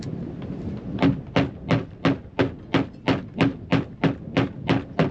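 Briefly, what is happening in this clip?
Hand tool striking the old wooden hull planking of a boat.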